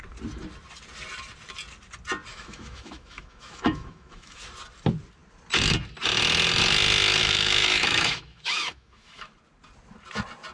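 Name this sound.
impact wrench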